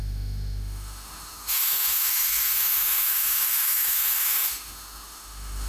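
Can of cooking-oil spray hissing onto a ridged grill pan in one continuous spray of about three seconds that starts and stops abruptly.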